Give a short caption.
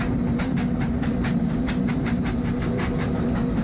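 Late model stock car's V8 engine heard from inside the cockpit, running at low, steady revs as the car rolls slowly.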